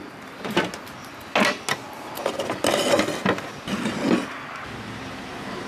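Knife scoring cuts into a whole fish lying on a metal tray: a handful of short, irregular scrapes and knocks.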